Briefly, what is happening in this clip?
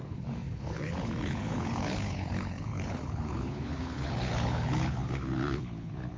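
Several motocross bikes racing on a dirt track, their engines revving up and down as they pass through corners, heard in a series of abruptly cut shots.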